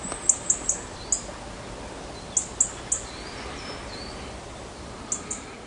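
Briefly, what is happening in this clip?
Small birds giving short, high-pitched chirps, often in quick runs of two or three, over a steady outdoor background hiss.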